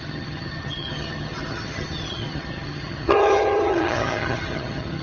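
Approaching diesel freight locomotive sounding its air horn: one short blast that starts suddenly about three seconds in and dies away within about a second.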